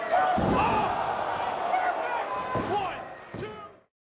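Heavy slams in a wrestling ring: a big thud about half a second in and two more near the end, over shouting voices. The sound fades out just before the end.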